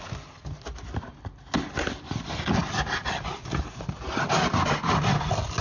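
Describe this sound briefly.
Hands handling a cardboard shipping box and the plastic supplement tubs inside it.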